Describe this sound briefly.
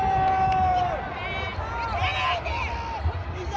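Basketball game on a hardwood court: a ball bouncing and sneakers squeaking as players run, with spectators' voices and shouts throughout.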